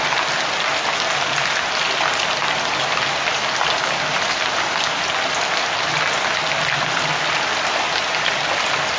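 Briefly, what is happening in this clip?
Steady rain falling on leaves: an even hiss with many small, scattered drop ticks.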